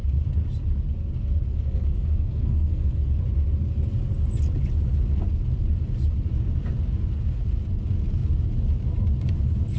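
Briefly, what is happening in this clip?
Car driving on a wet road, heard from inside the cabin: a steady low rumble of engine and tyres.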